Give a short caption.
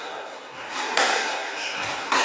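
A squash rally.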